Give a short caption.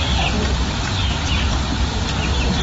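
Birds chirping faintly: many short, high chirps that fall in pitch, scattered irregularly throughout.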